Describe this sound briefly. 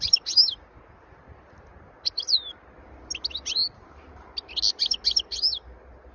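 European goldfinch singing.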